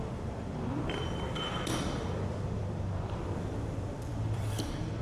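Small iron change plates clinking as a barbell is loaded: a short metallic ring, then a sharp clink about one and a half seconds in, and another clink near the end.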